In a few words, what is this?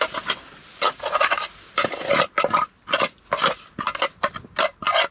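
scraping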